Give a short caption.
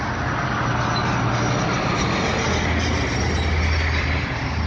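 A motor vehicle passing on the road.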